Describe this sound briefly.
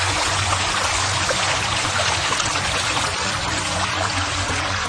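Steady hiss of running water.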